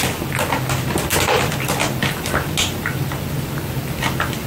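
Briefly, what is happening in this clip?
A toy poodle moving about in its crate toward its food bowl.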